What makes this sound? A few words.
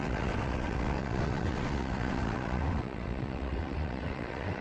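subway train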